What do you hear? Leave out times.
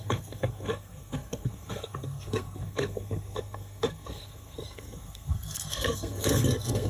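Chalky, crumbly chunks of boiled brick crunching and crumbling as they are broken.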